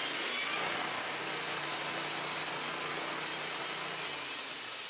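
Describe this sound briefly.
Wood-Mizer LT15 bandsaw mill sawing a board off a white oak log, with the band blade's steady high hiss over the mill's gasoline engine working under load.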